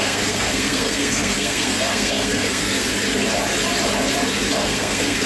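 Steady running and splashing of water circulating in a large aquarium.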